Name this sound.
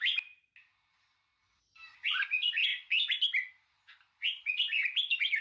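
songbird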